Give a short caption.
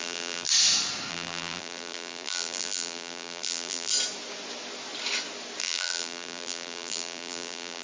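Metalwork on a steel square-tube frame: irregular sharp metallic knocks and clanks, some in quick clusters, over a steady background tone that shifts abruptly several times.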